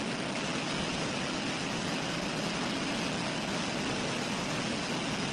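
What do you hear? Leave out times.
Steady rushing of wind and road noise on a bicycle-mounted camera's microphone while riding at speed, an even hiss with no break or change.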